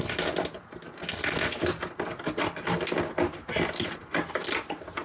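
A plastic 12-volt DC socket and a USB charging port being pushed and worked into holes cut in a wooden panel, making irregular clicks, taps and short scrapes of plastic against wood.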